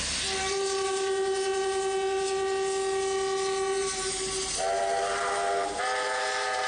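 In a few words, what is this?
train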